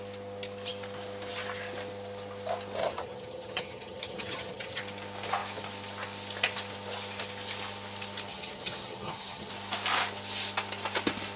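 Feed granules for calves pouring from a bucket onto hay in a feed trough: a rustling hiss that starts about halfway and is loudest near the end. Scattered clicks and knocks and a steady mechanical hum run underneath.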